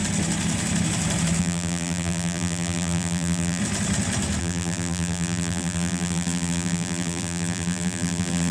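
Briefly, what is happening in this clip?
Juki LZ-586 industrial zigzag lockstitch sewing machine running steadily, stitching a zigzag seam through thick fabric over 1 cm deep.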